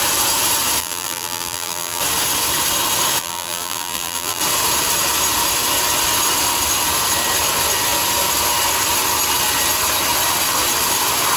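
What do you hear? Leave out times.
Sawmill saw working on teak.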